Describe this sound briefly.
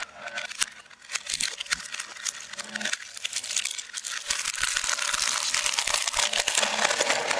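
Twin-shaft industrial shredder crushing a plastic toy cash register.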